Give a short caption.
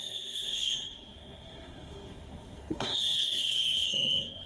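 1.5-inch whistle fireworks firing shot by shot.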